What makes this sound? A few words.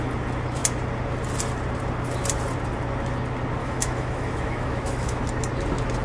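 twigs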